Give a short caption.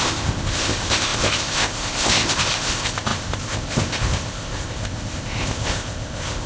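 Large clear plastic bags stuffed with goods rustling and crinkling as they are handled and shoved into a car.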